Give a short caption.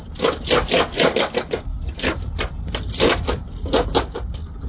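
Sharp knocks and clatter of stones and rubble in and around a metal wheelbarrow on rocky ground.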